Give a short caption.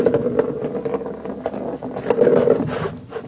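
A plastic ball rolling and rattling around the plastic track of a cat's circle-track scratcher toy as the cat bats it.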